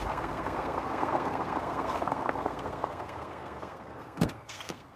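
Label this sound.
noise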